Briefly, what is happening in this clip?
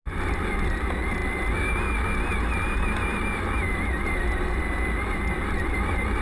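Traxxas Summit electric RC truck driving, heard from a camera mounted on it: a steady whine from its motor and gears that wavers slightly in pitch with the throttle, over a low drivetrain and tyre rumble.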